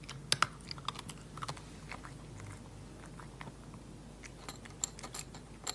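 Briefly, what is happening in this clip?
A cat crunching dry kibble: irregular crisp crunches and clicks.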